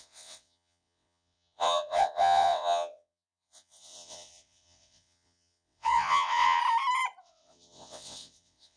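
Roosters crowing twice in turn, an aseel and a black bantam: a lower crow about one and a half seconds in, then a higher-pitched crow that trails off with a falling end about six seconds in.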